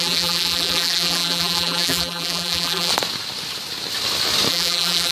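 Heavy rain pouring down, a really loud steady hiss, with a few faint knocks about two, three and four and a half seconds in.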